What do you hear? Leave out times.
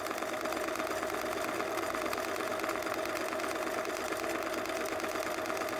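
Sewing machine running fast in zigzag stitch for free-motion embroidery, a rapid even run of needle strokes.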